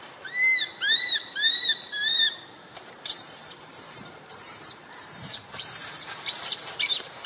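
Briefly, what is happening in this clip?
High-pitched animal chirps.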